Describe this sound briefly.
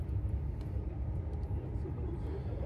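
Steady low rumble of a High Speed Train (InterCity 125) passenger coach running at speed, heard from inside. Wheels run on the rails throughout, with a few brief clicks.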